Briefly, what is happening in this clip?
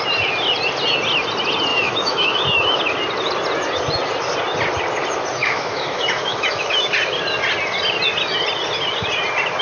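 Several songbirds chirping and trilling, many short overlapping calls throughout, over a steady outdoor background hiss.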